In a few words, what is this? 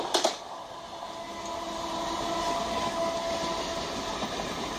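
train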